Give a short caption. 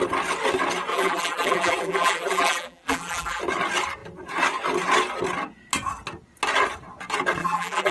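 A metal wire whisk scraping and stirring round the bottom of an enamel-lined pot of thick, wet gravy, in quick rhythmic strokes with a few short pauses and an occasional sharp click of metal on the pot.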